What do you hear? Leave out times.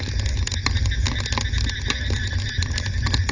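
Wood fire crackling, with many small irregular pops and snaps over a steady low rumble.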